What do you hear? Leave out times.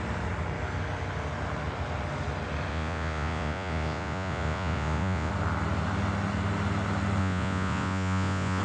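Small propeller engines of paramotors and an ultralight aircraft running steadily at power, broken by two brief gaps.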